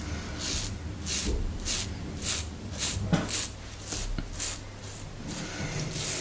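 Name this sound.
razor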